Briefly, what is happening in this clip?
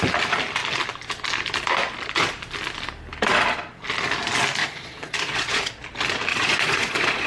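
Plastic bag crinkling as it is pulled open and handled to get a cable out.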